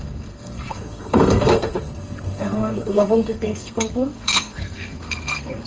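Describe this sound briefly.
Metal spoons clinking and knocking against an enamelled pot and the dishes beside it, with some stirring; a few separate clinks.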